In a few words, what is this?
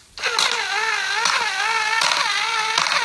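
toy motor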